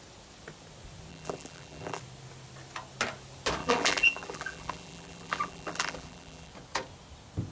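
Black bumper top pad being set onto a Chevrolet Silverado's chrome front bumper and pressed into place: a series of knocks, clicks and rattles, busiest about three to four seconds in.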